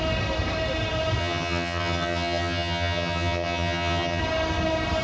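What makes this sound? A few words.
train horn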